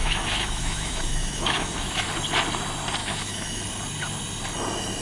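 Gas welding torch flame hissing steadily as it heats body solder on a steel sheet, with a few faint crackles.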